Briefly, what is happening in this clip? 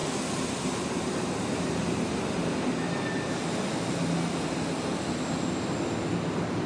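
An electric commuter train running past the station.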